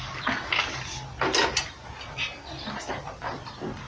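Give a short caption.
Flat-blade screwdriver working the wire terminals of a submersible pump's wiring: irregular small metallic clicks and scrapes as screws are loosened and a wire is pulled free.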